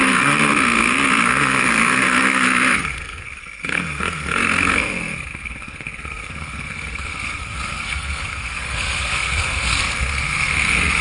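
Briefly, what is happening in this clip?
Dirt bike engine revving up and down.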